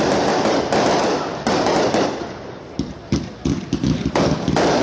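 Fireworks finale going off in rapid succession: dense crackling packed with sharp bangs and cracks, easing briefly about three seconds in before building again.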